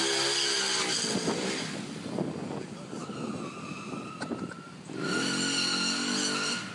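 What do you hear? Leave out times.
Ducati 1199 Panigale S's V-twin engine running at low revs.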